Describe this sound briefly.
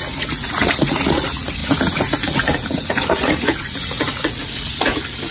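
Kitchen tap running into a steel bowl in a stainless-steel sink, with splashing as whole raw chickens are rubbed and rinsed by hand.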